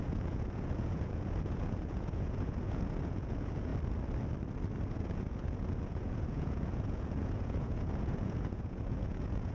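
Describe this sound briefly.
Cockpit noise of a Cessna 152 in level cruise: the four-cylinder Lycoming engine and propeller running steadily, mixed with airflow over the airframe, a dense, even drone.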